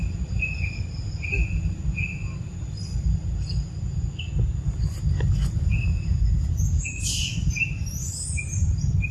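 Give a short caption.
Forest insect ambience: a steady high-pitched insect drone with short chirps repeating in runs, over a constant low rumble.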